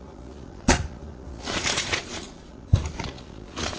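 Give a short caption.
Whole potatoes dropped one at a time into a stainless steel colander, about a dozen knocks on the metal at irregular intervals, with a plastic bag rustling between drops.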